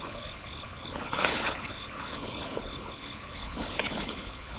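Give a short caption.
Night insects calling.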